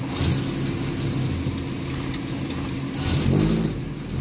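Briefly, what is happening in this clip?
Engine of a 1984 Nissan 720 pickup running steadily as it warms up after a cold start.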